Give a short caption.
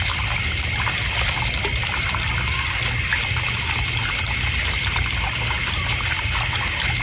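Water trickling in a stream under a steady, high-pitched chorus of crickets chirping.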